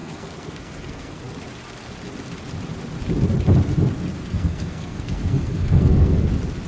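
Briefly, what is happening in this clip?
Steady rain with deep rolling thunder.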